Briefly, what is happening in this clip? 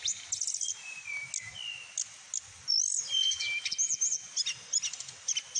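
Male hill blue flycatcher (Cyornis banyumas) singing: a run of varied high whistled phrases and fast trills, coming in bursts with short pauses between them.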